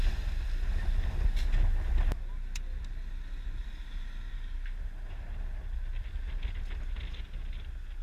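Wind buffeting the camera microphone over a low rumble from the boat at sea. It is loud for about two and a half seconds, then drops suddenly to a quieter, steady rumble.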